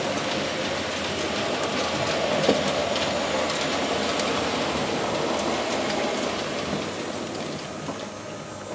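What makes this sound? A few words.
model train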